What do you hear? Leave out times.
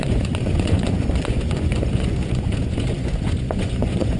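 Downhill mountain bike running over a dirt and rocky trail, heard from a helmet-mounted camera. Wind buffets the microphone and the tyres rumble, with scattered clicks and knocks from the bike rattling over the bumps.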